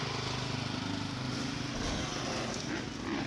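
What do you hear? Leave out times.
Motocross bike engine running and revving.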